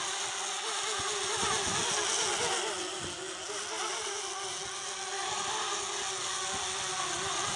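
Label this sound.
quadcopter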